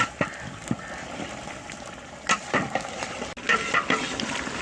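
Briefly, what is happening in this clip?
Long-handled ladle stirring chicken in a large aluminium pot (degcha), scraping and knocking on the pot's sides over a low frying sizzle.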